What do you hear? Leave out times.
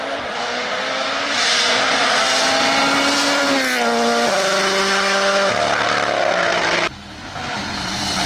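Toyota GR Yaris rally car's turbocharged four-cylinder engine revving hard at full speed, its pitch climbing and dropping with gear changes and lifts, with tyre noise on tarmac.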